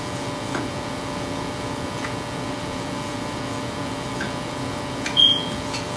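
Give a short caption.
Rolling pin working paratha dough on a marble board.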